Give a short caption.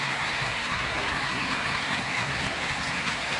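Model railway freight train rolling past on the track: a steady rattle and clatter of the wagons' wheels on the rails.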